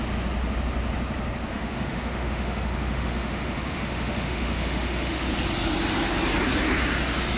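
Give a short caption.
Road noise.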